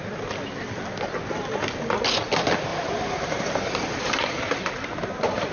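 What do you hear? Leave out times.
Skateboard wheels rolling on a concrete skatepark, with repeated sharp clacks of boards striking the ground and ledges.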